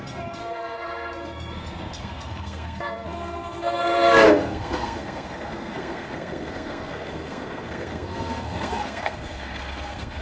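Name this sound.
train horn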